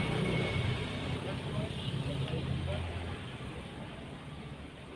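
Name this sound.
street noise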